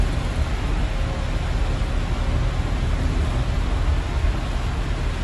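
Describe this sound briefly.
Steady low rumble and hiss inside a moving bus: engine and tyres running on a wet road, with rain on the windscreen.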